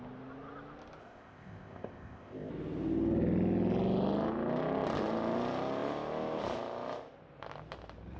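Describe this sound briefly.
Modified Audi RS7s' twin-turbo V8s with custom exhausts accelerating hard, in three loud runs: the pitch climbs and drops back at each upshift. Sharp cracks come between the pulls.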